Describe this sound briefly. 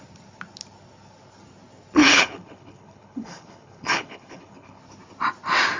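Four short, rough meow-like animal calls.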